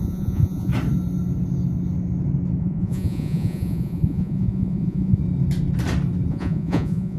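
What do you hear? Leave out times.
BLS RBDe 566 regional train running on the rails, heard in the driver's cab: a steady rumble with a low hum and occasional clicks from the track.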